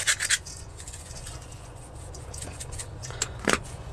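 Sea salt grinder twisted by hand over a steel bowl, a rapid run of gritty scraping clicks that stops about half a second in. After that only low background noise with a few small clicks and one sharper knock near the end.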